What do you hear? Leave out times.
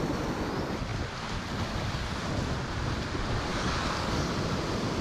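Whitewater rapids rushing and splashing close around a kayak, a loud steady roar of water that swells and eases as the boat runs the rapid, with wind and spray buffeting the microphone.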